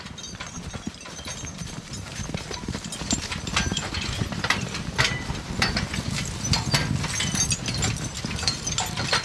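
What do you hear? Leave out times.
A draft horse team pulling a wheeled steel forecart along a snowy trail.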